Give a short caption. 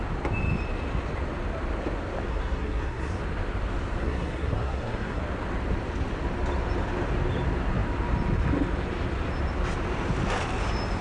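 Freight train cars rolling past at close range: a steady rumble of steel wheels on rail.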